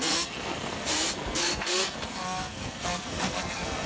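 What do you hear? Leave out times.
Yamaha dirt bike engine revved up and down again and again while the bike is held in a wheelie, its pitch rising and falling several times, with short rushes of noise in between.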